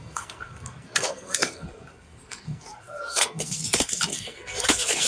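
Foam protective sleeves being pulled and slid off a bicycle's frame tubes: irregular rustling and scraping with sharp clicks, loudest in the second half.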